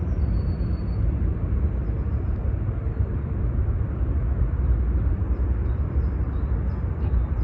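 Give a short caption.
Steady low outdoor rumble with small birds chirping faintly over it.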